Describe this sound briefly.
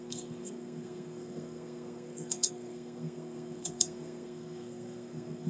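About six small sharp clicks.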